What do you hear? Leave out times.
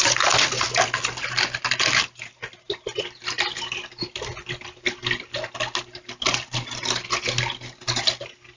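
Dry phragmites reed stalks rustling and crackling as they are handled and bundled, with twine pulled and wrapped around them. It comes in irregular spells with sharp clicks.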